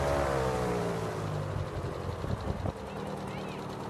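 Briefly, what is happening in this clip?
UH-10F hovercraft's engine and fan running steadily.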